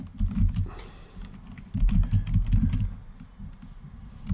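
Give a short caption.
Typing on a computer keyboard, in runs of keystrokes broken by short pauses.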